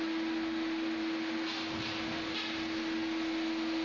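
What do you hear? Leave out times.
Steady machine hum with a constant low tone over a rushing noise, like a running fan or blower.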